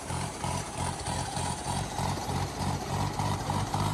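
Diesel tractor engine running with a steady, low, rhythmic throb of about four beats a second.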